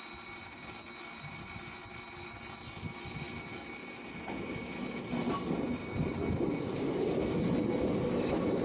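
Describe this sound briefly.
A Hokuriku Railway 7100-series two-car electric train approaches and passes close by.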